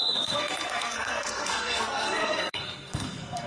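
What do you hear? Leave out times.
Indoor basketball game in an echoing gym: a basketball bouncing on the hard court and players calling out.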